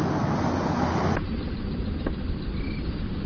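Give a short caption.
Outdoor background noise with a faint high chirp repeating rapidly and regularly, typical of an insect.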